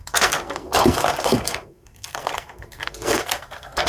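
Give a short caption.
Hard plastic CGC comic book slabs being handled and swapped.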